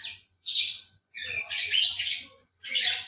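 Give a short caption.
Lovebirds chattering in long, shrill runs of rapid chirps and screeches.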